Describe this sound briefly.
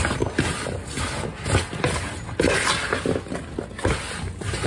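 A spoon tossing cut apple slices with cinnamon and cornstarch in a plastic mixing bowl.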